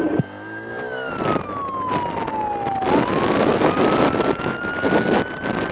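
Police siren on a slow wail: it falls in pitch over about two seconds, then climbs back up. Heavy wind buffeting on the microphone of the moving police motorcycle runs under it.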